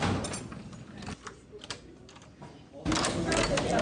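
A few sharp knocks and clicks at a wooden classroom door, then the door is pushed open about three seconds in, letting in the louder chatter of the room.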